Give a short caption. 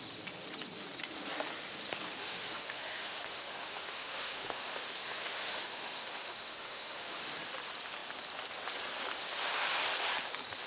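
Insects trilling in one steady high tone, with soft footsteps and rustling as people walk slowly through dry grass.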